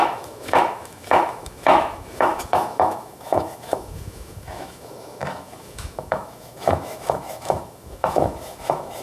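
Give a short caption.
Chef's knife dicing crimini mushrooms on a wooden cutting board.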